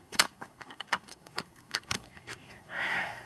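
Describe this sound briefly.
Plastic toy playset being worked by hand, its tower lift mechanism for a toy car giving a string of light plastic clicks and knocks.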